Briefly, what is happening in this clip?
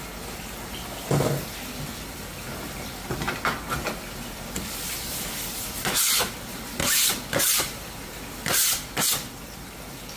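A metal bench scraper is dragged across a plastic cutting board in about five quick, harsh scraping strokes, clearing it off. A single knock on the board comes earlier.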